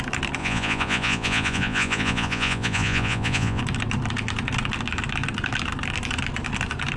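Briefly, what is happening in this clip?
Fast typing on a Tecware Phantom tenkeyless mechanical keyboard with Outemu Red linear switches: a dense, continuous clatter of keystrokes.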